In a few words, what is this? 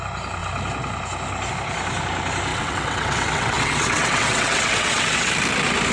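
tractor engine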